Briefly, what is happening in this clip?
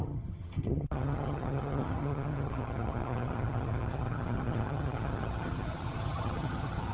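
Diesel engine of a Komatsu D20P crawler bulldozer running steadily at work, its low note shifting in pitch several times.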